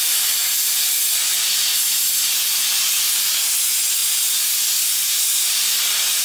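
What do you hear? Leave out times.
Hot-air plastic welding gun blowing a steady hiss of compressed air from its nozzle while welding polyethylene, with a steady low hum underneath.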